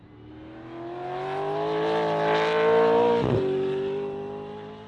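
Supercars V8 race car accelerating past, its engine note rising in pitch and swelling in loudness. About three and a half seconds in the pitch drops sharply, and the car then fades away.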